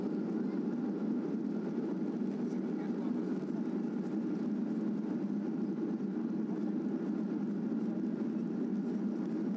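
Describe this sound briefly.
Cabin noise of a Ryanair Boeing 737-800 landing, heard over the wing: a steady low roar of engines and airflow.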